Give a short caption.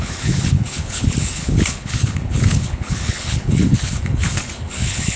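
LEGO Mindstorms EV3 MindCub3r robot solving a Rubik's cube: its motors whir and its plastic tilt arm and turntable clatter as they flip and twist the cube, giving an irregular run of many quick clicks and knocks.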